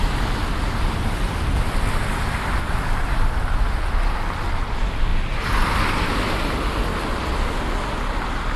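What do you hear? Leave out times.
Street traffic running past a moving bicycle, a steady hiss of vehicles and riding noise.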